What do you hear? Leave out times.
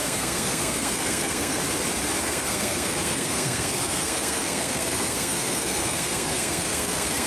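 River water rushing steadily over a shallow rapid.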